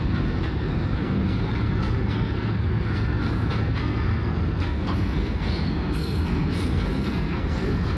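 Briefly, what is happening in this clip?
GE-built WDG4G diesel-electric locomotive.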